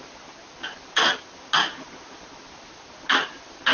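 Chalk on a blackboard as numbers are written: a handful of short, sharp tapping strokes, spaced unevenly, one of them faint.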